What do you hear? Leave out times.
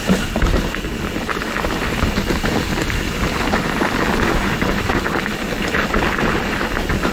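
Footsteps scuffing and crunching along a dirt trail.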